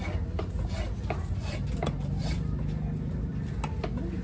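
Irregular knife strokes on a cutting block as a large fish is cut up: sharp knocks and scrapes, a few a second and unevenly spaced, over a steady low background din.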